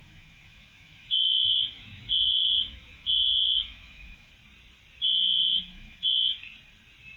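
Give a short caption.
Fire alarm sounding the temporal-three evacuation pattern.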